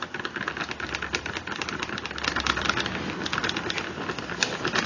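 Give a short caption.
Rice flour poured from a bag into a glass mixing bowl.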